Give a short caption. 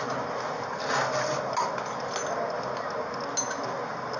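Metal handcuffs clicking and clinking as they are handled on a person's wrists. There are a few scattered short clicks.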